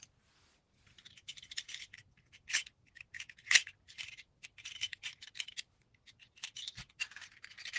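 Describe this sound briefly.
Small plastic Shift Car toys being handled and picked up, clicking and rattling against one another in quick, irregular bursts.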